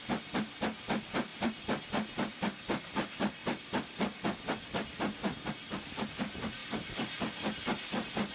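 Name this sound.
steam locomotive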